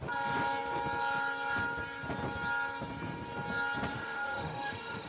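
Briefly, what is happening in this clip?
WDP4D diesel locomotive horn sounded in one long continuous blast as the express runs through a station without stopping.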